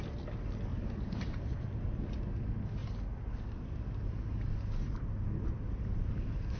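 Steady low wind rumble on the microphone, with a few faint light ticks from the spinning reel being worked during a retrieve.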